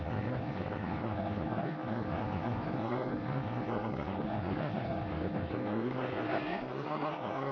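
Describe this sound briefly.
Several dirt late model race cars running around a clay oval, their V8 engines rising and falling in pitch as they accelerate and pass.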